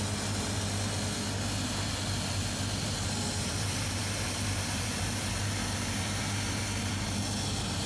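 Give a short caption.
150 W CO2 flatbed laser cutter (Laserscript LS2515 PRO) running a cutting job on 3 mm cast acrylic: a steady hum and hiss from its air assist and fume extraction, with faint whines rising and falling as the cutting head speeds up and slows down.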